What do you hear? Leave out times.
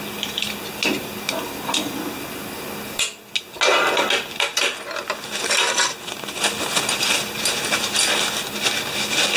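Metal camping cookware clinking and knocking as cups, lids and pots are handled and set down on a table, with stretches of rustling from fabric stuff sacks.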